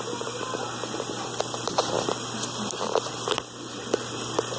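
Caribbean land hermit crabs' shells and legs clicking and tapping on the sand and dish, a handful of sharp clicks in the middle seconds, over a steady electrical hum.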